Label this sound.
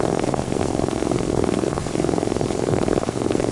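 kitten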